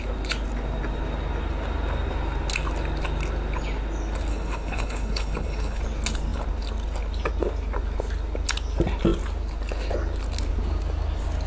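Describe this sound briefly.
Close-miked chewing and biting of a grilled sausage, with scattered short wet mouth clicks, over a steady low hum.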